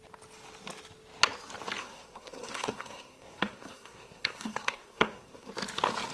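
Irregular clicks, knocks and crinkling of rubble and debris being picked through, over a faint steady hum from a metal detector that fades out a little past halfway.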